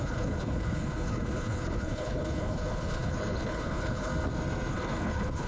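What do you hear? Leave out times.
Talaria Sting R MX4 electric dirt bike riding at speed: its electric motor gives a steady whine of several tones over heavy wind rush on the microphone.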